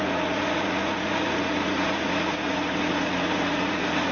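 Gyroplane engine running steadily on the ground: a loud, even drone that holds the same pitch throughout, heard from inside the cockpit.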